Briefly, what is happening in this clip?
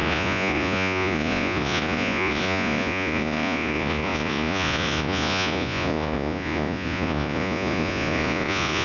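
Motocross dirt bike engine running hard as it is ridden, its pitch rising and falling as the throttle opens and closes, with knocks and clatter from the bike over rough ground.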